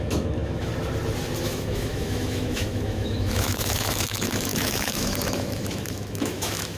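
Passenger lift car humming steadily on its way down, then a louder stretch of rustling and handling noise from about three and a half seconds in, followed by scattered short taps and clicks as the ride ends at the lobby.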